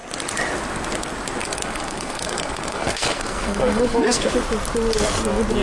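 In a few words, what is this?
campfire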